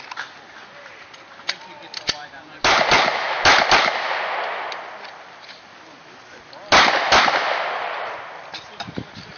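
Handgun shots fired in quick pairs: two double taps about three to four seconds in, then another pair about seven seconds in, each shot followed by a long fading echo.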